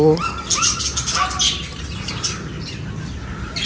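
A brief, loud pitched call right at the start, then small birds chirping several times over a steady low background.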